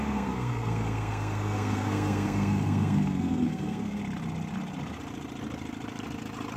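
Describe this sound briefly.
1958 Evinrude Fisherman 5.5 hp two-cylinder two-stroke outboard running steadily at high speed under load, pushing a heavy boat.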